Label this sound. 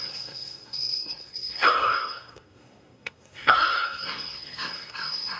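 dog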